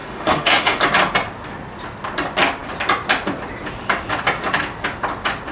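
M6 bolts with conical metal washers being turned in by hand against an HDPE plastic skid plate: a string of light, irregular clicks and scrapes that come in clusters.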